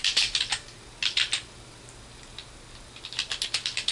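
Computer keyboard typing: quick runs of keystroke clicks in three bursts, one at the start, a short one about a second in, and another in the last second, with pauses between.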